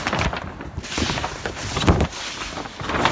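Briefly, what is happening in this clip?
Plastic sheeting rustling and crinkling in several loud bursts, with a couple of sharp knocks along the way.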